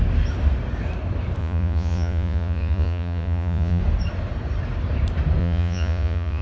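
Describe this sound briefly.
Steady low rumble of a Norfolk Southern freight train moving away after its last car has passed, with a few faint bird chirps.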